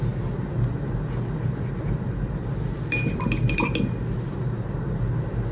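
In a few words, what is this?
paintbrush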